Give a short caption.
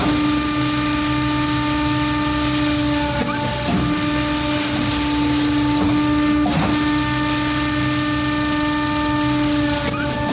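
A small briquetting press runs with a steady machine hum.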